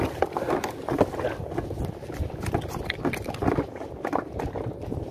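Handling noise from unhooking a freshly caught small fish held in a cloth: irregular taps, clicks and rustling.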